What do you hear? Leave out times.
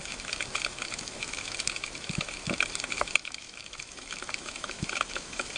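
Underwater ambience: a steady hiss filled with a dense, irregular crackle of tiny clicks.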